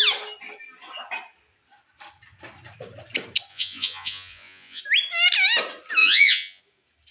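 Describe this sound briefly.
Indian ringneck parrot giving high, squeaky chirping calls.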